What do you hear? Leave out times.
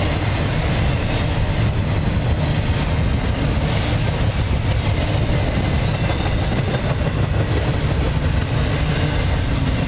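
Double-stack intermodal well cars of a long freight train rolling past close by: a steady noise of steel wheels running on the rail, heaviest in the low end.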